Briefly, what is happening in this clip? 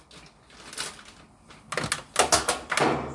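Things being handled on a kitchen counter: a few light knocks.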